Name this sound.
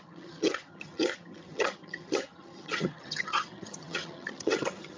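ice chewing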